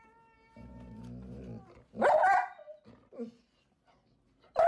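A dog growls low for about a second, then gives two short, loud barks about two and a half seconds apart.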